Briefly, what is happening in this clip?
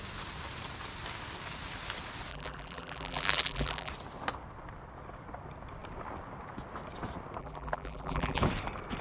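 Wind buffeting the microphone.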